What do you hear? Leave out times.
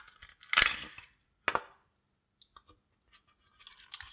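A laptop battery pack being pried apart by hand: plastic casing and 18650 cells crackling, scraping and clicking in irregular bursts with quiet pauses between.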